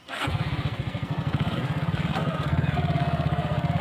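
Motorcycle engine running with a fast, even pulse. It starts abruptly about half a second in and grows a little louder.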